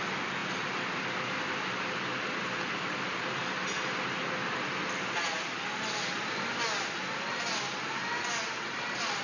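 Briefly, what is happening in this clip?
Roller-type veneer dryer running with a loud, steady rushing machine noise.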